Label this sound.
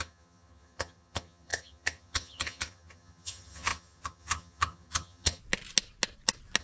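tapping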